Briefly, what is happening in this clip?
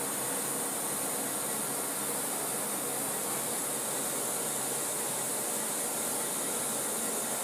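Five-roller solventless silicone coating machine running: a steady mechanical whir with a strong high hiss, unchanging throughout.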